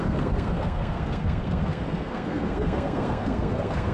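Steady wind buffeting the microphone over small waves lapping.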